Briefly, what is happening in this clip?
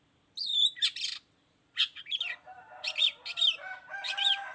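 Long-tailed shrike singing.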